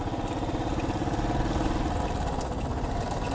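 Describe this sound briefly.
Motorcycle engine running while riding.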